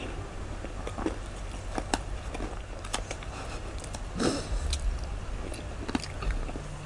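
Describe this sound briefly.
Close-miked crunching and chewing of Oreo chocolate sandwich cookies.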